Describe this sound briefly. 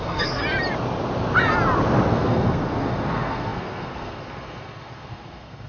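Ocean surf: waves breaking and washing in, swelling and fading slowly.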